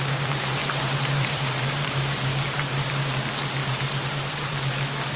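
Steady rain: a dense even hiss with scattered drop ticks, layered with a low steady binaural-beat tone.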